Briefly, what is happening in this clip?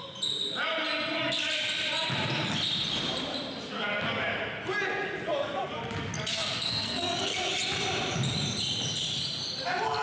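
Basketball game in a gym: a ball bouncing on the hardwood court among people's voices, all echoing in a large hall.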